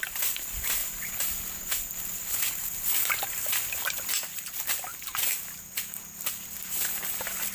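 A machete slashing through grass and weeds on a bank: a quick, irregular run of sharp cuts, about two a second.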